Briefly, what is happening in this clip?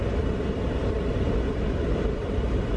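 Steady road and engine noise inside a moving car's cabin.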